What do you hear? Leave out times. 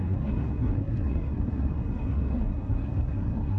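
Steady low rumble of a car driving, engine and tyre noise heard from inside the cabin.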